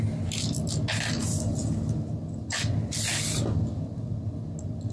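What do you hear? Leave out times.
Thin clear plastic sheet rustling and crinkling in a few short bursts as it is laid over a paper planner page and smoothed flat by hand.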